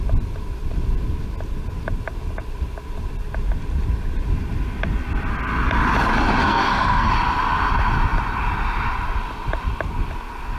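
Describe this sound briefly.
Wind buffeting the microphone of a bicycle-mounted camera on the move, a steady low rumble, with scattered sharp clicks.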